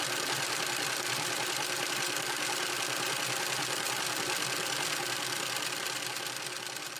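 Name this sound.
machine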